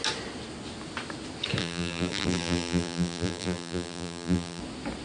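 Hands working a roll of clear, sticky hinge tape along a model glider's elevator hinge line: a sharp click about a quarter-second in, then soft scattered ticks and rustles as the tape is drawn off and pressed down.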